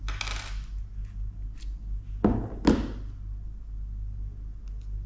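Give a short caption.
Small clicks and a brief scratch as a metal SIM ejector pin is worked into a smartphone's SIM tray.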